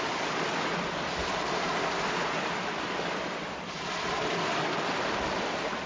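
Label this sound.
water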